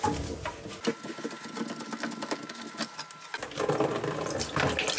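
Hands working plastic waste fittings under a kitchen sink: a rapid run of small clicks and rattles as the washing machine's drain hose connection is loosened and pulled off. The handling grows louder about three seconds in.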